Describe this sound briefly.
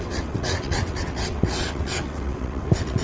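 Sharpie felt-tip marker scratching across lined notebook paper in a string of short strokes.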